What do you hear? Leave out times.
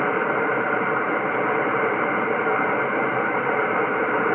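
HF transceiver's receiver audio on 10-metre upper sideband.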